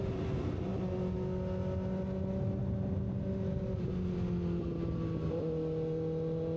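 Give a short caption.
Kawasaki ZX-6R inline-four sport-bike engine running under way.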